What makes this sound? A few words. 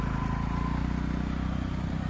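motorcycle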